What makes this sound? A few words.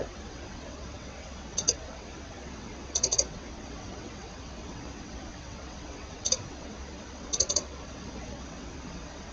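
computer mouse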